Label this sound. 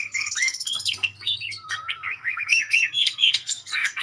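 magpie-robin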